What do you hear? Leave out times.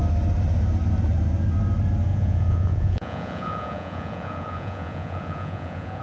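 Caterpillar 950F wheel loader's diesel engine running under load.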